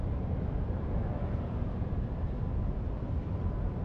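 Steady low rumble and hum of background noise in a busy indoor train-station concourse, with a faint steady tone.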